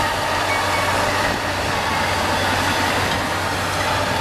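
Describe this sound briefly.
A Case tractor's diesel engine running steadily while it pulls a ROC RT1000 hay merger, together with the merger's pickup and belt lifting and moving cut wheat hay.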